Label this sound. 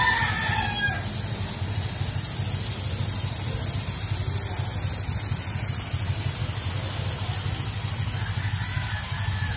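rooster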